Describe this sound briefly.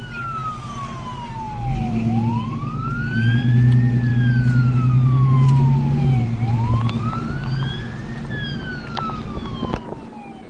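Emergency vehicle siren on a wail setting.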